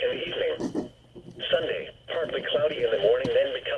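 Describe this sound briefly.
Weather radio broadcast: a voice reading a weather forecast through a small radio's speaker, thin and narrow-sounding, in phrases with short pauses.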